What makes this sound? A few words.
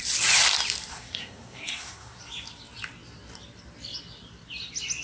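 bird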